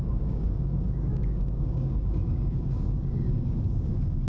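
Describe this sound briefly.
Interior driving noise of a Ford Focus 2.0 with a four-cylinder engine, heard from inside the cabin while it cruises along a road: engine and tyre noise as a loud, steady low rumble.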